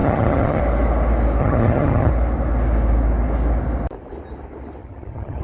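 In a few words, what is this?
metro train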